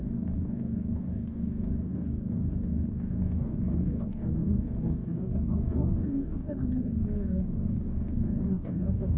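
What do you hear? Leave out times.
Cabin noise of a car driving through city traffic: a steady low engine and road hum.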